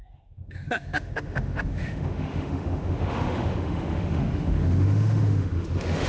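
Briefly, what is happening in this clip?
Car engine and road noise heard from inside a moving car.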